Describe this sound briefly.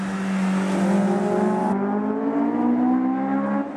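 Rally cars passing at speed, engines revving hard up through the gears with the pitch dropping at each shift, in several passes joined by abrupt cuts.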